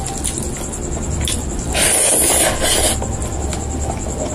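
Fingers mixing and squishing rice with dal on a plate, hand-eating: a soft wet rustle about two seconds in that lasts around a second, with faint clicks before and after.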